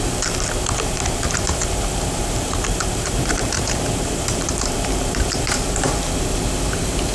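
Typing on a computer keyboard: faint, irregular key clicks that thin out near the end, over a low steady hum.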